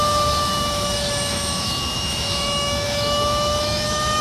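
Electric ducted fan of a small radio-controlled F-86 model jet whining steadily in flight, its pitch dipping slightly midway and rising again near the end.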